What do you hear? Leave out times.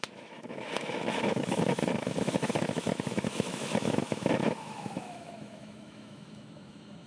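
Wolff 6405 Familie Juweel compound of firework fountains burning.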